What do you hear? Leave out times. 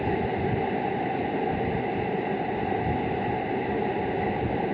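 Steady, even background hiss and hum.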